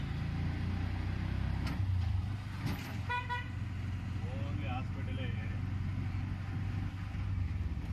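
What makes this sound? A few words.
auto-rickshaw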